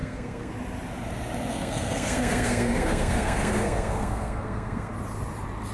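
A car passing on a wet road, its tyre hiss swelling to a peak about three seconds in and then fading away.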